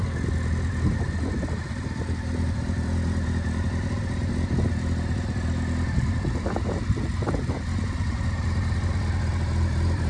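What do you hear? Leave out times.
Honda CBR600F4's inline-four engine idling steadily.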